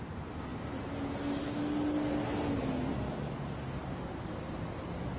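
Steady vehicle and traffic noise, with a brief hum about one and a half seconds in and a short knock near the end.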